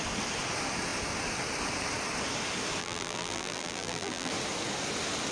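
Fast-flowing muddy floodwater rushing down a street as a torrent, a loud, steady rush.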